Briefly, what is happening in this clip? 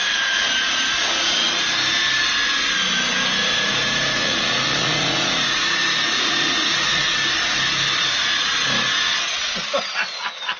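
Corded electric rotary polisher running steadily with a motor whine that wavers slightly in pitch as its pad buffs cream cleanser into faded vehicle paint.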